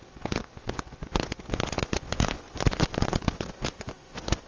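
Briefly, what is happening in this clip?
Crackling, hissing static from the audio channel of an analog FPV video link, breaking up irregularly as the radio signal fades.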